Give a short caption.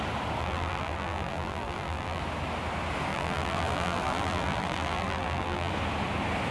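Steady motorway traffic noise: cars passing at speed on a highway, with a constant low rumble.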